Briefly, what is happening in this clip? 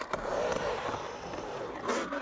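Skateboard on a halfpipe ramp.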